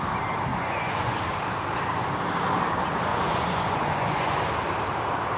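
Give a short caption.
Countryside ambience.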